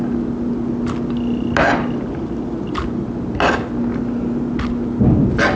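Sharp clinks of a metal utensil against a mixing bowl as diced onion is added, three louder ones roughly two seconds apart with fainter taps between, over a steady low hum.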